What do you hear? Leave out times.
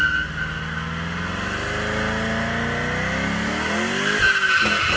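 Camaro SS V8 with a loud exhaust revving hard while its tires spin and squeal on pavement.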